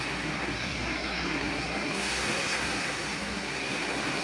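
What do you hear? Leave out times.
Tornado Tiger 60:70 airless paint sprayer pump running, a steady hissing rumble.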